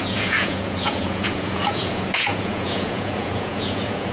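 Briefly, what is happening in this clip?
A steel blade handled against a cast plaster moulding.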